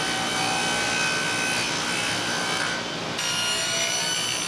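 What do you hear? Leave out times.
Table saw running and cutting 3/4-inch Baltic birch plywood: a steady whine with the rasp of the blade going through the sheet.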